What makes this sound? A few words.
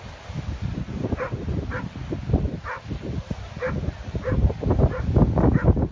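dog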